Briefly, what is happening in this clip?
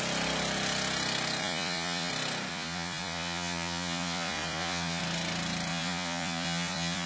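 Small engine driving the water bowser skid unit's pump, running steadily under load.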